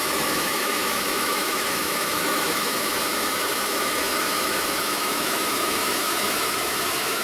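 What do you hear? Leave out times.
Steam locomotive No. 4 Loch, a Beyer Peacock 2-4-0 tank engine, with steam hissing loudly and steadily.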